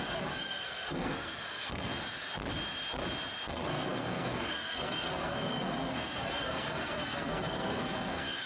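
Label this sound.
jet engine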